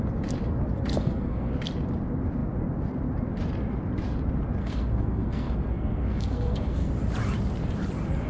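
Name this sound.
fly line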